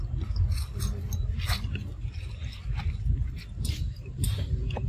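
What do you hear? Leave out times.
A macaque chewing and handling a piece of mango, heard as many short clicks, smacks and rustles over a steady low rumble.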